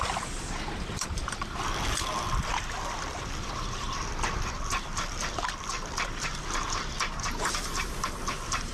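Penn Slammer III spinning reel being cranked to retrieve a lure, a steady run of light ticks about three a second, over wind on the microphone.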